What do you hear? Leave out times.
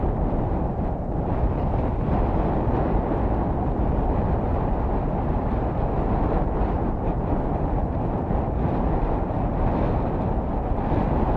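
Wind buffeting the microphone of a camera mounted on a moving bicycle: a loud, steady, low rumble that swells slightly a few times.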